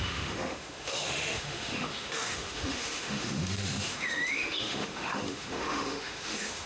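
Two pit bull-type dogs wrestling on gravel: low growls, snarls and rough breathing, with scuffling of paws and bodies.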